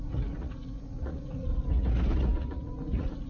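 Liebherr 904 excavator heard from inside its cab: the diesel engine and hydraulics run with a steady tone while the bucket knocks and scrapes against rock. A louder grinding crunch of rock comes about two seconds in.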